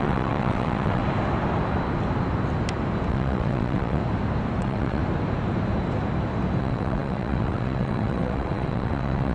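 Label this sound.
vehicle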